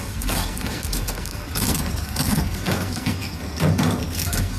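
Kitchen knife cutting and scraping along an opened conger eel on a wooden cutting board: a few short scrapes and knocks, the loudest about four seconds in.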